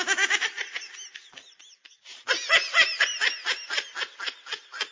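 A man laughing: a short burst of laughs at the start, then a longer run of short, evenly paced laughs, about four or five a second, from about halfway through.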